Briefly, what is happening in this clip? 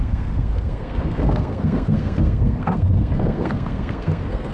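Motorboat engine running with a steady low hum, under wind buffeting the microphone and the sound of the sea.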